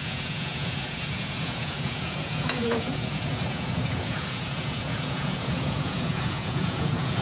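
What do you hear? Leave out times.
Food frying in hot oil in a pan.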